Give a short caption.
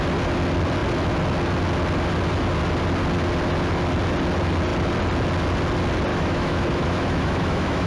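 Small aircraft's engine running at a steady setting under a loud, even rush of wind, heard on board in flight.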